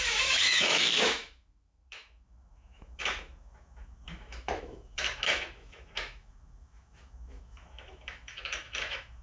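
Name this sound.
drill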